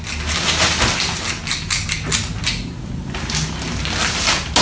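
Small plastic Queen Barb Trolls Happy Meal toy clicking rapidly as its moving mechanism is worked by hand. Near the end there is one sharp, loud knock.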